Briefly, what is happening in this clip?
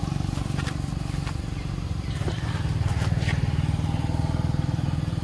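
Road traffic passing, including a motorcycle.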